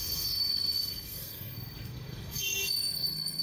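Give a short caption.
Indian Railways passenger coaches of the Howrah–Raxaul Express rolling past with a low rumble, their wheels squealing in a thin, high, steady tone.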